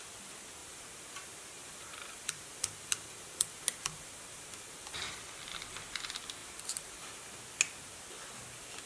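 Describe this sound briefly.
Light clicks and taps from hand work on a small wooden chopstick RC car chassis and its screwdriver.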